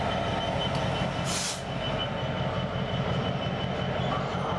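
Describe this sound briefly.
GBRf Class 66 diesel locomotive and its train of hopper wagons passing close by, loud and steady: the locomotive's two-stroke diesel engine drones under the rumble of the wagons' wheels on the rails.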